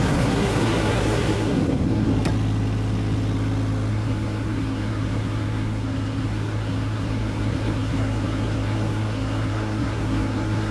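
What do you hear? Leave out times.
Takeuchi TB216 mini excavator's diesel engine idling steadily.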